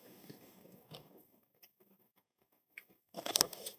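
A car's faint running noise fades out over the first second and a half as it is parked, leaving near quiet with a few faint ticks. Near the end comes a short cluster of sharp clicks and rubbing close to the microphone.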